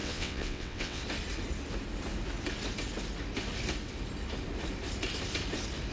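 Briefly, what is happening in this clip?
Long freight train of box wagons rolling past at steady speed: a continuous rumble with the wheels clicking over rail joints.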